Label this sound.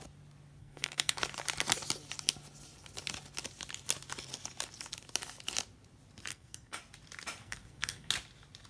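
plastic wrapper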